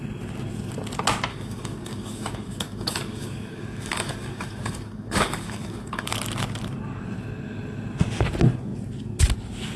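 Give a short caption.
Plastic packaging and a paper packing slip crinkling and rustling as they are handled, in short irregular bursts.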